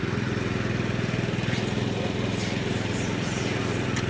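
A small engine running steadily at an unchanging speed.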